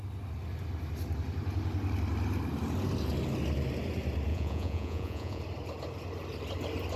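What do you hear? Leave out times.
Passenger train hauled by the Hitachi 4511 diesel-electric locomotive passing close at speed.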